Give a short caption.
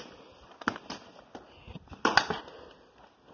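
Footsteps crunching over loose rock and fallen brick rubble in an irregular series.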